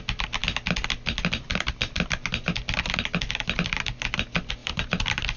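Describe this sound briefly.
Kzzi K75 Pro mechanical keyboard with stock Kzzi Eternal tactile switches and PBT keycaps being typed on fast and continuously.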